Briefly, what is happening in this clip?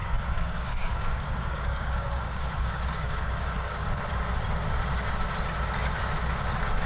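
Claas Xerion 12.650 tractor working under load, pulling a Kelly chain disc harrow through stubble: a steady engine rumble under the dense clattering rattle of the harrow's disc chains.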